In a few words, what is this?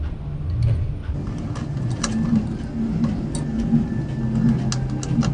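cable handling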